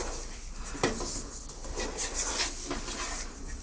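Hands handling Teflon tape over a washing machine's sheet-metal panel: light rubbing and scratching, with a small tap about a second in and another near the end.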